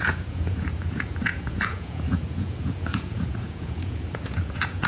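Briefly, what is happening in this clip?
Metal palette knife scraping and crumbling pressed eyeshadow powder out of its pans: faint, irregular scratches and small crunchy clicks, a few of them sharper now and then.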